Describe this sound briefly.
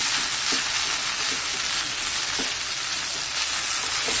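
Stir-fried noodles and raw egg sizzling in an oiled frying pan while being stirred and mashed together with wooden chopsticks. It is a steady hiss with a few light knocks of the chopsticks against the pan.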